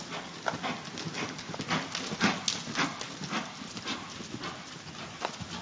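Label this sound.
horse hooves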